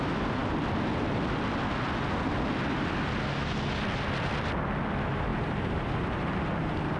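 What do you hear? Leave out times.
Sea-Doo personal watercraft engine running steadily on the water, a droning engine note that shifts slightly in pitch over the rush of water and wind.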